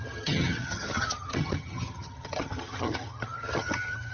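A knife slitting the packing tape on a cardboard box, then the flaps being worked open, giving several sharp scrapes and knocks about a second apart. A faint thin whine that slowly dips and rises in pitch runs under it.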